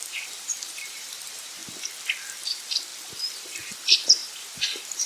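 Brown dipper singing in scattered short, high chirping notes, the loudest a pair near the end. Light drops plop into the water below.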